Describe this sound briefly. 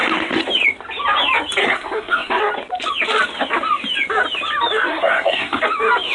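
A flock of chickens clucking and chattering excitedly as they feed on freshly scattered mealworms, a dense run of short high calls with scattered sharp clicks. One sharp knock stands out late on.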